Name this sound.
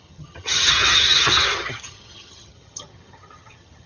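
water tap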